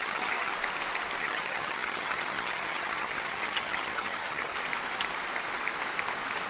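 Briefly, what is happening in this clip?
Large concert-hall audience applauding steadily, starting just after the last note of the string ensemble dies away.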